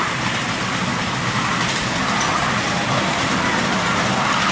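Miniature steam locomotive modelled on LNER 4472 Flying Scotsman running, with a steady hiss of escaping steam, getting slightly louder near the end.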